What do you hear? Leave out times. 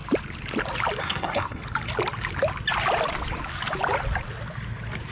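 River water splashing and sloshing in irregular bursts as a small hooked smallmouth bass is pulled to the surface and grabbed by hand.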